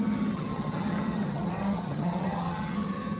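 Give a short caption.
Arctic Cat snowmobile engine running hard through deep powder, its pitch rising and falling repeatedly as the throttle is worked.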